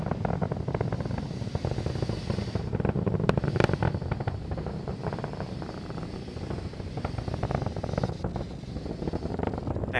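Falcon 9 rocket's first-stage engines during ascent: a steady low rumble with dense crackling running through it, and a few sharper cracks about three and a half seconds in.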